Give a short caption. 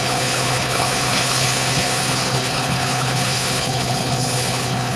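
An engine running at a steady speed: a constant droning hum that holds one pitch throughout.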